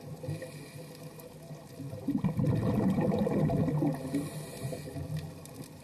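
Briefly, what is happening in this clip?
Scuba diver breathing through a regulator, heard underwater through the camera housing.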